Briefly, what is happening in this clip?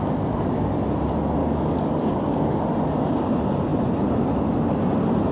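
Steady road-traffic noise at a busy junction, with small birds chirping high and faint over it through most of the stretch.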